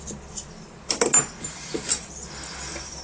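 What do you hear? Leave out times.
Small metal hand tools clinking on a workbench as they are set down and picked up: a few short sharp clicks.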